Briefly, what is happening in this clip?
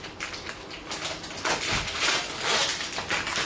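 Candy packaging handled at a table.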